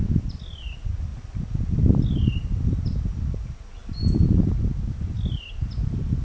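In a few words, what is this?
bird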